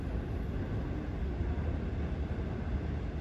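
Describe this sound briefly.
Steady deep rumble of a moving vehicle, with no distinct events.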